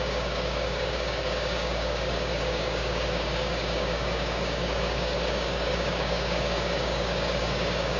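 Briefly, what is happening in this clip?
Small electric vibrating motor running steadily, shaking the steel feed deck of a gold washplant with a constant hum as the load of dirt works its way off the plate.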